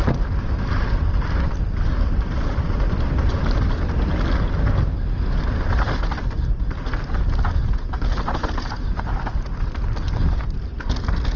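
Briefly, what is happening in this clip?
Downhill mountain bike ridden fast down a dirt trail: tyres rolling and scrabbling over loose dirt and ruts, with a constant rattle and knocking of the bike over bumps. A steady wind rumble on the camera's microphone runs underneath.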